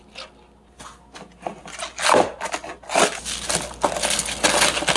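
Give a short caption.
A sheet of baking parchment being torn off and crinkled as it is handled and laid onto a metal baking tray.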